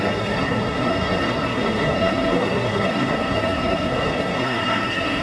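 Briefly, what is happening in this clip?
Loud, steady cabin noise of a military transport rotorcraft in flight: a rushing engine and rotor roar with several constant whining tones from the turbines and gearbox.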